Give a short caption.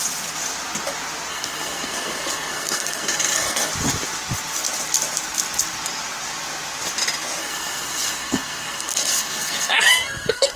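Cat rolling and pawing in loose catnip on a bedspread, soft rustling.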